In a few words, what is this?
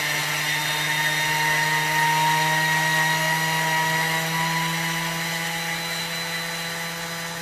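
food processor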